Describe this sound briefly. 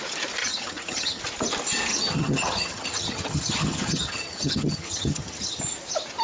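Puppies playing and wrestling on hay and wooden boards: scuffling and sharp knocks.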